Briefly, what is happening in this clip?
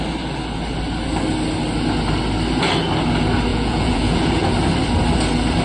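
SANY SY225C hydraulic excavator's diesel engine running steadily as it digs and loads broken rock. Several sharp knocks and clatters of rock against the steel bucket and truck body stand out above the engine, a few times across the stretch.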